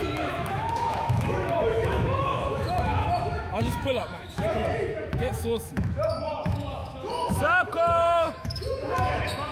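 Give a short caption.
Basketball bouncing on a wooden sports-hall floor during play, with players' shouted calls over it, all echoing in the large hall.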